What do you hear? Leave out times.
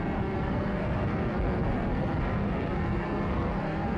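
Loud, steady drone of a model aircraft's motor and propeller, picked up by a camera mounted on the aircraft, with wind rushing over the microphone.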